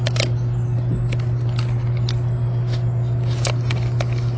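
A few light clicks and taps of small plastic toy parts being handled: a toy figure being fitted onto a plastic flower-petal display stand. A steady low hum underneath.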